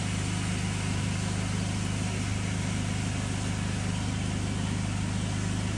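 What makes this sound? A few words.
steam locomotive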